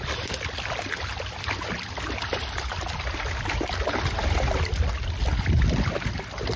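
Outdoor wind rumbling on the microphone, with scattered splashes of water and small knocks.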